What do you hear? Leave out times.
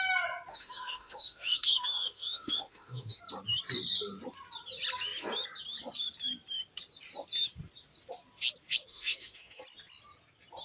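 Small birds chirping and twittering.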